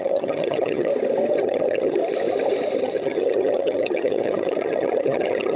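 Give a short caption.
Underwater sound of a scuba diver's exhaled regulator bubbles, a continuous bubbling crackle that grows louder for long stretches and eases between them.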